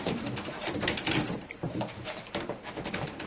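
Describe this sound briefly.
Five-week-old Airedale Terrier puppies scrambling about a wooden whelping box: many irregular scratches and clicks of small claws, blanket rustling, and a few small puppy squeaks.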